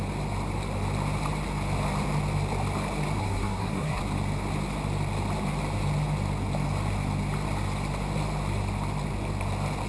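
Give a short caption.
Boat motor running steadily with the boat under way, its low hum flickering over wind noise on the microphone.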